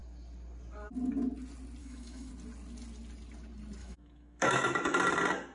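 Cooking water poured off a pot of instant noodles into a stainless steel sink. Later comes a loud, brief clattering ring as a dish is set down on a wooden table.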